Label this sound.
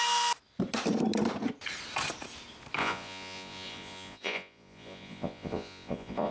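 router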